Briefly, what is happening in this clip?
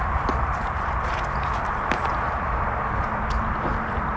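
Footsteps and scuffs on a rocky, grassy creek bank, heard as faint scattered clicks over a steady low outdoor rumble.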